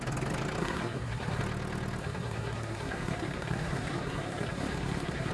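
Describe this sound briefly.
John Deere 450 crawler loader backhoe engine on a cold start near 20 °F without ether.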